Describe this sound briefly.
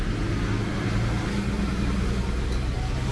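City street traffic: a motor vehicle's engine running close by with a steady low hum over a rumble of road noise.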